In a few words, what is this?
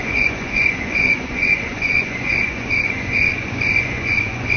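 cricket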